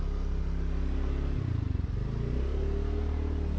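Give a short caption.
Two-stroke motorcycle engine ridden slowly.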